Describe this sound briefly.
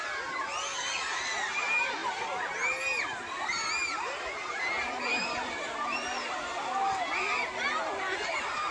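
A large crowd of children shouting and calling over one another without a break, with water splashing as they wade in a shallow muddy pond.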